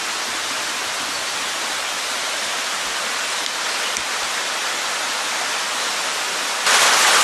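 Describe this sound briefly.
Shallow rocky creek rushing over stones, a steady rush of water.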